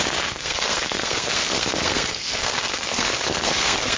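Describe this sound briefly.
Close-miked ASMR trigger sounds: an object rubbed and worked right against the microphone, giving a dense, continuous crackling and rustling with many small clicks.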